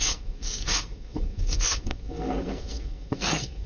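Kitchen knife chopping fresh green garlic on a plastic cutting board in separate, uneven strokes. Near the end the chopped garlic is scraped off the board into a glass bowl with the blade.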